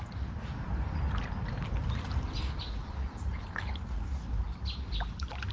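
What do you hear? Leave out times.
A narrow wooden canoe being paddled through still floodwater: irregular paddle splashes and water knocking against the hull over a steady low rumble, with birds chirping now and then.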